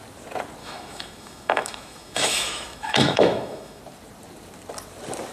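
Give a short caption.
A few scattered knocks and thuds.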